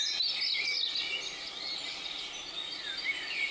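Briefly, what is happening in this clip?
Several songbirds singing at once, a dense run of overlapping chirps and short whistled phrases over a faint steady background hiss.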